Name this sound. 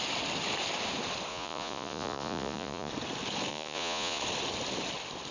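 sea waves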